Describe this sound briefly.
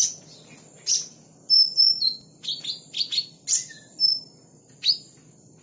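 Caged kolibri ninja (van Hasselt's sunbird) calling.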